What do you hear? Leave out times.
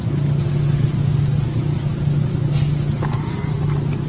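Steady low rumble of a motor running, its hum strengthening mid-way, with a thin steady high whine and a few faint clicks.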